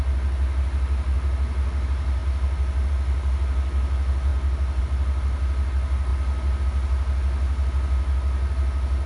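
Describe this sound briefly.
Stopped Amtrak passenger train idling: the diesel locomotives give a steady low rumble, with faint steady whining tones above it.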